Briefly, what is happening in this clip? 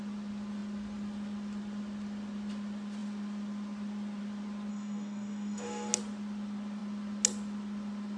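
Steady low electrical hum of a stick welder switched on and idling.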